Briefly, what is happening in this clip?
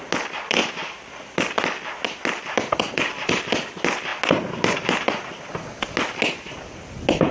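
Celtic Fireworks Spit Crackle Strobe, a quiet 16 mm, 64-shot firework cake, firing.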